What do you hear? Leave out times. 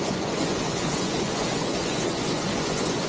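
Passenger motor ship under way: a steady engine drone with the rush of water along the hull.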